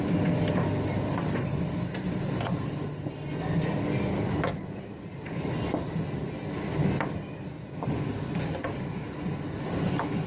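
Boning knife and chain-mail glove working a lamb joint on a wooden cutting block, giving scattered sharp clicks and knocks, over a steady low machine hum.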